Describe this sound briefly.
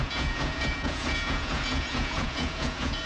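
Norfolk & Western No. 611, a streamlined J-class 4-8-4 steam locomotive, passing close at speed with a rapid, even exhaust beat over the train's clatter on the rails.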